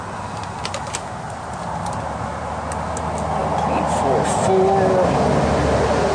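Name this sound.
multimeter probes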